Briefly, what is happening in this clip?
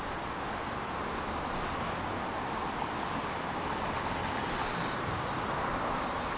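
Road traffic passing on a wet avenue.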